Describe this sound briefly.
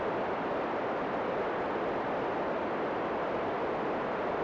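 Loud, steady rushing noise with no tone in it, holding level throughout.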